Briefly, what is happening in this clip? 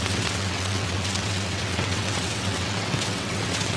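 Steady hiss and crackle with a low hum from an old archival film sound track.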